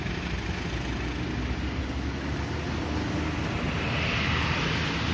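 Distant diesel locomotive of a cement train running as it approaches, under a steady rush of rain and wind noise. A hiss swells about three and a half seconds in.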